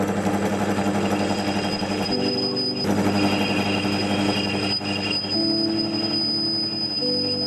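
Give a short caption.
Drill press spinning a cutter down into an aluminium handwheel, cutting metal with fluid flung off the tool.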